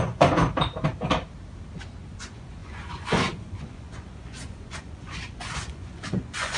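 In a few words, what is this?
canvas rubbing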